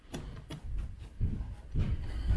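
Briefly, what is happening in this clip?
Hands working a metal washer and nut onto a bolt up behind a plastic mudflap and wheel-arch liner.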